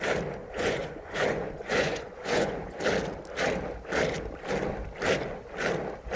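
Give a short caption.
Curd being churned in a steel pot with a rope-driven wooden churning stick.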